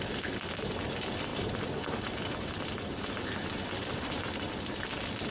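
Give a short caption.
Wood fire crackling with scattered pops in a small wood-burning tent stove, with meat sizzling in a pan on the stove top.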